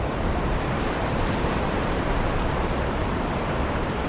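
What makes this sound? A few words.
ocean waves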